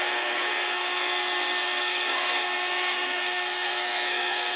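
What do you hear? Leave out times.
Outback MX-60 MPPT solar charge controller humming steadily while running, a faint electrical hum made of several steady high tones.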